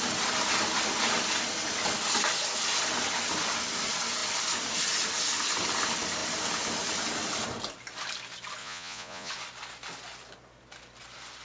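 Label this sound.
water tap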